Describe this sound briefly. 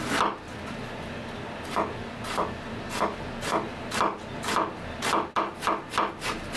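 Kitchen knife shredding cabbage on a wooden cutting board.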